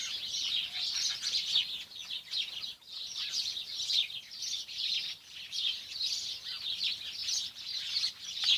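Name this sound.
birds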